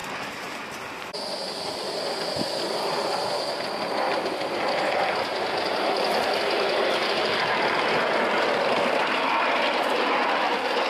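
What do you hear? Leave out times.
Live-steam gauge 1 model of a BR Class 7 Britannia locomotive running on garden track.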